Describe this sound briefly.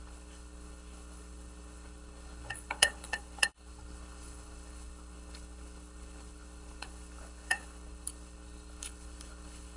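Close-miked eating of Schezwan fried rice by hand: soft chewing with sharp mouth clicks, and a few light clinks of fingers and food on a steel plate.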